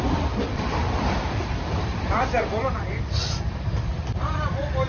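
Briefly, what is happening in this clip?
Steady low rumble of a moving passenger train heard from inside a sleeper coach, with scattered voices and laughter over it.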